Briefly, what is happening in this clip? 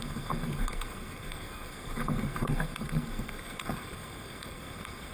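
House sparrow pecking at a fat ball in a net and shifting about on a wooden bird feeder.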